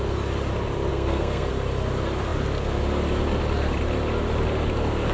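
Motorcycle engine running steadily while riding, a constant drone with road noise.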